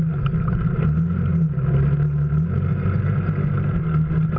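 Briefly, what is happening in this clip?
Off-road vehicle's engine running continuously while driving over rough ground.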